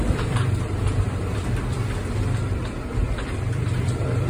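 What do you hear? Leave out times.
Steady wind and rain noise around a sailboat in a cyclone.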